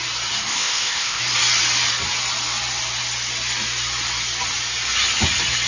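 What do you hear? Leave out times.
Marinated boneless chicken thigh pieces sizzling in hot oil in a stainless steel skillet. They are stirred and turned with a wooden spoon and a stainless steel spatula, which now and then knock and scrape against the pan.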